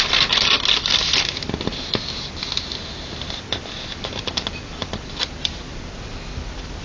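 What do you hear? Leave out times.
Soft paper rustling as a thin-paged book is opened and its pages turned by hand.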